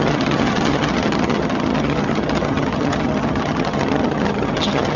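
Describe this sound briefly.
Space Shuttle Discovery's solid rocket boosters and main engines firing during liftoff and climb: a loud, steady rocket roar with a deep rumble, holding level throughout.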